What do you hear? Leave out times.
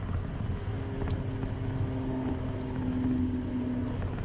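Steady low wind rumble on the microphone with tyre noise from a bicycle and child trailer rolling along a paved path.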